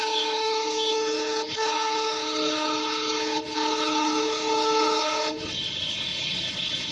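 WDS6-AD diesel shunting locomotive's horn sounding long and steady, with two very short breaks, and cutting off about five and a half seconds in. After that comes the locomotive's engine and wheels rolling past.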